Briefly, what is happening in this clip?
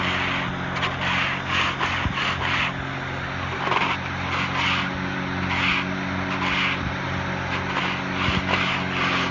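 Heavy engine running at a steady speed, with a constant drone of several low pitches. Short, irregular scraping strokes from hand tools on the wet concrete come and go over it.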